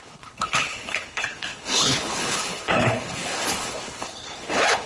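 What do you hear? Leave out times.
A taped zipper on a nylon vest pocket being pulled open.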